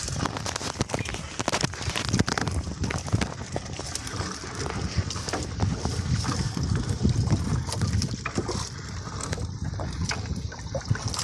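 Fishing net being hauled in by hand over the side of a small outrigger boat: scattered clicks and rustling over a steady low rumble.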